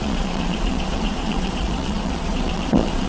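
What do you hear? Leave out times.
Knocking on a wall.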